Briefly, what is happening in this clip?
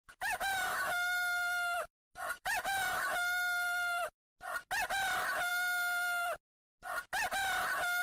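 A rooster crowing over and over.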